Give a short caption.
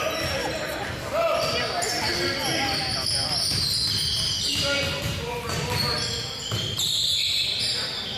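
A basketball bouncing on a hardwood gym floor during play, with players' voices and shouts echoing in a large hall.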